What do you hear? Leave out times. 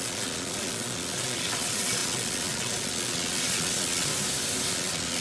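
Diced chicken and shrimp sizzling as they are stir-fried in oil in a nonstick frying pan, turned now and then with a plastic spatula, over a steady hum.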